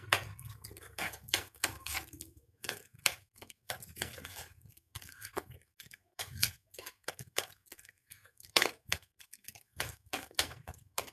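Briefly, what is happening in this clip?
Hands kneading a wet mixture of canned chicken loaf, egg and chopped onion in a plastic container: quiet, irregular squishes and crackly clicks.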